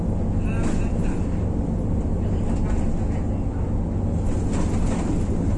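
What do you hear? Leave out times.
Inside a city bus driving at speed: a steady engine drone and road rumble fill the cabin, with a few brief swells of louder hiss.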